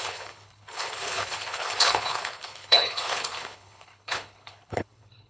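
Glassware being handled: rustling handling noise with two sharp glass clinks that ring briefly, about one and a half and two and a half seconds in, then a couple of lighter taps.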